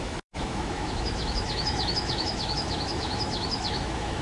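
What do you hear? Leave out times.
A small songbird singing three runs of rapidly repeated high, down-slurred notes, over a steady outdoor background hiss.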